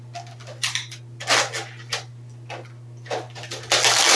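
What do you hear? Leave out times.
Cardboard box and plastic packaging being handled and torn open in irregular rustling bursts as a slim round LED panel light is unpacked. A faint low steady hum runs underneath.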